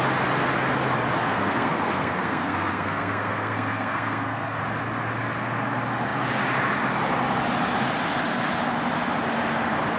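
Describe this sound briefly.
Steady roar of road traffic.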